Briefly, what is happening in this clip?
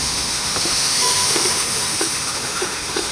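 Water poured from a basin over crabs in a plastic colander, splashing and draining through the holes.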